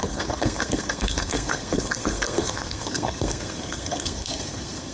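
A dog eating cereal in pet milk from a bowl, lapping and chewing: quick clicks and crunches, several a second, that thin out and stop after about three and a half seconds.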